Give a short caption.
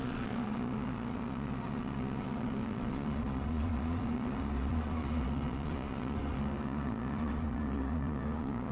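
Ferry engines running with a steady hum and constant drone, heard on the open car deck.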